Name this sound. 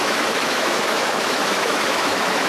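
stream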